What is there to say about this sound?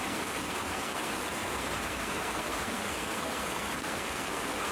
Stream Waterfall Wales
This is a recording of small waterfall, about 3ft drop, in a stream near Rhos, Wales. We had had heavy rain overnight so it was in full flow. To me it also sounds like heavy rain falling. Recorded on Zoom H4N Pro. There is some handling noise at the beginning and end.